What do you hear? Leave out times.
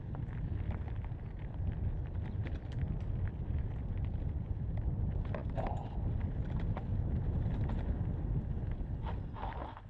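Wind buffeting a helmet-mounted microphone during a fast mountain-bike descent, mixed with the clatter and rattle of the bike and its tyres over a rough dirt trail.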